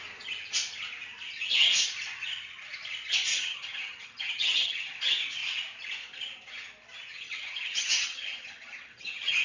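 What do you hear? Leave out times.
Budgerigars chattering and squawking: a continuous run of short, harsh chirps and squawks.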